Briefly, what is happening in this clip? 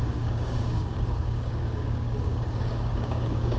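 Steady low hum of a large indoor sports hall.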